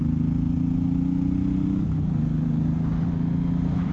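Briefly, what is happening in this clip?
Suzuki M109R (VZR1800) V-twin engine under way.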